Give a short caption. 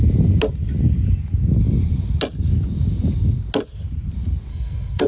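Axe blade striking a log as it is chopped through by hand.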